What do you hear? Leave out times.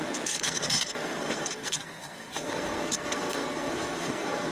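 Arc welding on steel: the arc's steady hiss runs in long stretches, stopping briefly a few times between welds, with a few sharp clicks.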